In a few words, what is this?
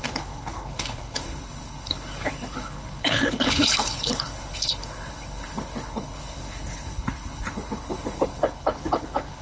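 dough slapping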